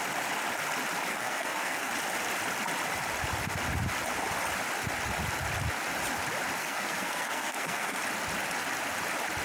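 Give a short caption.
Shallow rocky creek running steadily over stones.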